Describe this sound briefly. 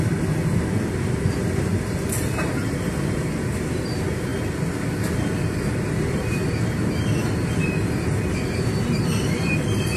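Indian Railways freight train of covered goods wagons rolling steadily past close by, its wheels rumbling on the rails.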